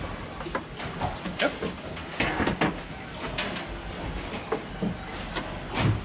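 Irregular clicks and knocks of wire strippers and electrical wire being handled, the loudest about one and two and a half seconds in, over a steady low rumble.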